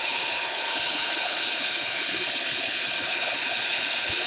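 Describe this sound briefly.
Handheld craft heat gun blowing steadily, a constant fan-and-air rush with a faint steady whine, drying wet watercolour-powder paint on paper.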